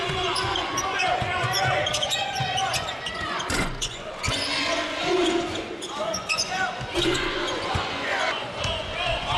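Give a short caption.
Basketball game sound in an arena: a ball bouncing on the hardwood court and short sharp knocks from play, over steady crowd voices.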